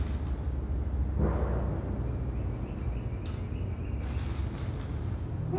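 A cat meows once near the end. A steady high-pitched hum runs underneath, and a brief rustle comes about a second in.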